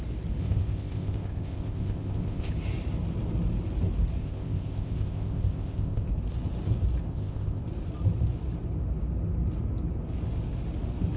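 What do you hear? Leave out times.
A car driving on a wet road in the rain, heard from inside the cabin: a steady low rumble of engine and tyres, with the hiss of rain on the car.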